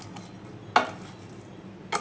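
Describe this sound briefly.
Cooked rice scooped by hand out of an aluminium pot into an aluminium kadai, with about five light clinks and knocks of metal cookware.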